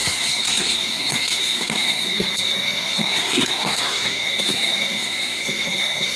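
Steady high-pitched insect chorus, with scattered soft clicks and knocks over it, the loudest a little under three and a half seconds in.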